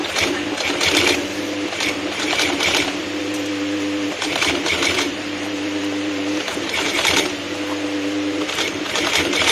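Industrial single-needle walking-foot sewing machine, a large-hook machine set for 12 mm stitches, sewing thick sofa leather in about six short runs of stitching, each under a second. A steady hum sounds in the pauses between runs.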